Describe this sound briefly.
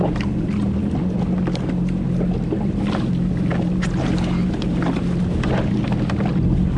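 Jet ski engine idling steadily, with a few small clicks and knocks over it.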